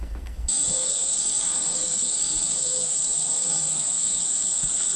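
Steady, high-pitched chorus of insects in a summer field, cutting in suddenly under a second in and holding unbroken.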